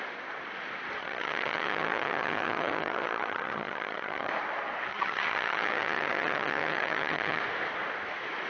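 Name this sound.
ocean waves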